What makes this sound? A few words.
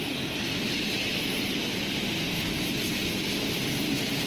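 freight train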